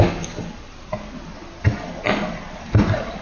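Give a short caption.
A deck of cards handled and knocked against a tabletop: five short, sharp, irregular taps, three of them louder.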